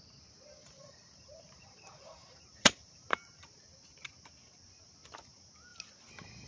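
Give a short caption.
Knife being batoned through small sticks on a log stump to split kindling.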